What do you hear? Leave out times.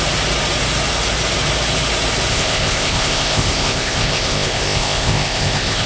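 An engine running steadily with a constant hiss over a low hum, unchanging throughout.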